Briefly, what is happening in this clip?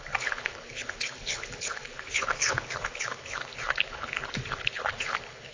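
A Maltese dog crunching a piece of raw apple.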